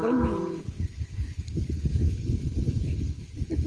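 A loud, drawn-out call with a wavering pitch lasts about the first second. After it, a low irregular rumble of wind buffets the microphone.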